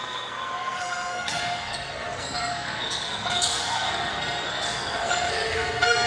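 Basketball bouncing on a hardwood gym court, with short squeaks scattered through. A louder held horn-like tone comes in about two-thirds of the way through.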